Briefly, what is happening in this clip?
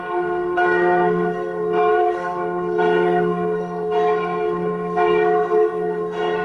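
Church bells of St. Leonhard's in Basel ringing a full peal.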